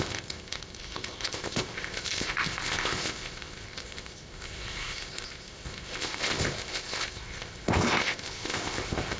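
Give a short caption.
Cardboard packaging and plastic stretch wrap being torn, cut and crumpled by hand, in irregular rustling bursts with sharp crackles and snaps.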